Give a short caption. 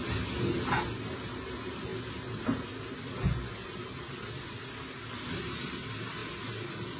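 Steady rush of running and splashing water.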